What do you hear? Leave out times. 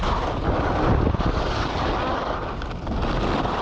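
Wind roaring over an action camera's microphone while skiing downhill, surging and dropping away again and again.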